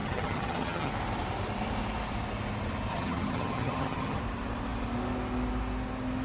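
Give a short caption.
A motorboat's engine running as the boat pulls away, over a steady low rumble.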